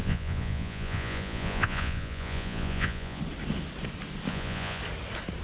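Wind buffeting an action camera's microphone during a tandem paraglider's low final approach and landing: a steady low rumble, with a few sharp clicks about one and a half and two and a half seconds in.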